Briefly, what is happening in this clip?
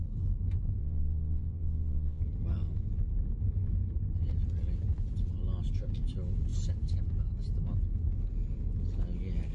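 Car being driven, heard from inside the cabin: a steady, loud low rumble of engine and road noise.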